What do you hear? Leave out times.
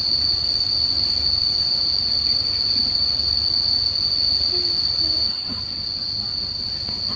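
A steady high-pitched drone of insects, with a few soft chicken clucks.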